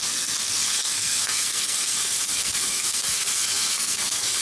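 Steak frying in a hot ridged griddle pan, its second side searing: a steady sizzling hiss with occasional crackles, and one sharper pop about one and a half seconds in.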